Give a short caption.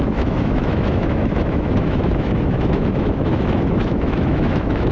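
Wind rushing over the microphone at the open window of a moving passenger train, over the steady rumble of the train running along the track.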